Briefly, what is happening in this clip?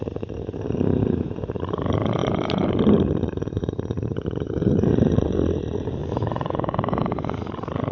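A loud, rough roaring sound score.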